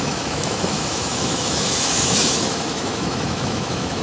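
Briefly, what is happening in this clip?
Steady running noise of heavy machinery and vehicle engines.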